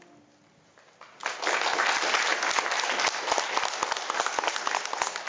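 Audience applauding for a finished cello performance: a quiet pause, then clapping breaks out about one and a half seconds in and carries on steadily.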